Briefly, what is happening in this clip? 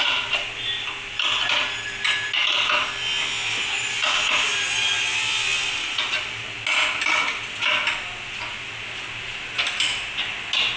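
Irregular metallic clicks and knocks as the clamps and fittings of a hydraulic butt fusion machine are handled and an HDPE pipe is set in them, over a faint steady hum.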